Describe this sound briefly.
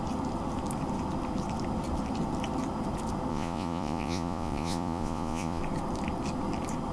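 A cat chewing and licking the yellow strip of a wand teaser toy.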